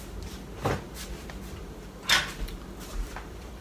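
A few light knocks from things handled in a kitchen, the loudest a brief noisy knock just past halfway through.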